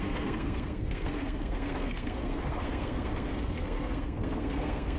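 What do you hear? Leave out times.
Privateer 161 mountain bike descending a hardpacked dirt trail: knobbly tyres rolling over the dirt with a steady hum, knocks and rattles over bumps, and wind rumbling on the microphone.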